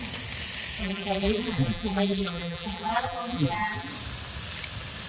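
Steady sizzling of food cooking on a barbecue grill, an even high hiss running under the meal.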